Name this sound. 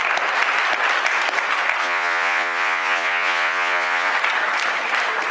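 applause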